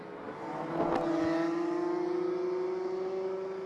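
A racing kart's two-stroke engine running past on the track: the note swells in over the first second, holds loud with a slowly rising pitch, then drops away near the end. A single sharp click comes about a second in.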